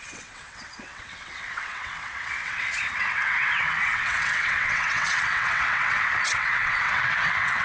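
A dense chorus of many birds calling, building up over a few seconds and staying loud, with a few light clicks over it.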